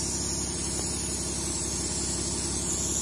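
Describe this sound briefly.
Liquid sprayed in a steady hissing stream onto a split in a car tyre's tread, over a low steady hum.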